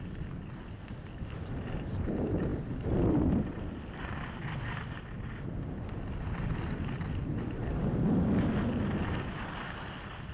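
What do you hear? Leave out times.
Wind buffeting the microphone of a handheld camera carried by a skier going down a piste: a loud low rumble that swells and eases several times.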